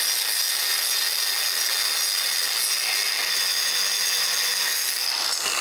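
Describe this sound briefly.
Cordless angle grinder with a cut-off wheel cutting through metal square tubing held in a vise: a steady high-pitched whine.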